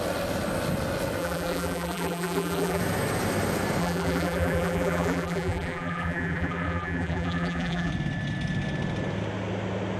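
Heavy canal-lining construction machinery running steadily, a low engine drone under a broad mechanical noise, with three short beeps of a backup alarm, under a second apart, about two-thirds of the way in.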